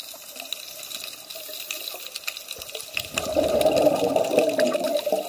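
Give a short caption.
Water sloshing and splashing against a camera at the sea surface.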